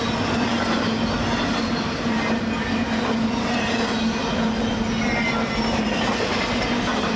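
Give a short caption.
BNSF freight train rolling past at close range: a steady, loud rumble of steel wheels on the rails, with brief faint wheel squeals here and there.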